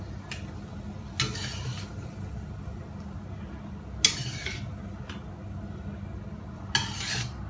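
Metal ladle scraping and clinking against a steel wok as a cooked bitter gourd and duck stir-fry is scooped out into a bowl. There are about four scrapes a few seconds apart, the loudest about four seconds in, over a steady low hum.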